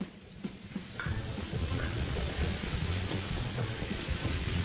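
Hamburger patty and pineapple sizzling in a hot grill pan, the steady sizzle coming up about a second in, with a fork mashing avocado in a glass bowl.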